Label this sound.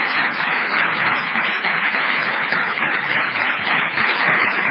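audience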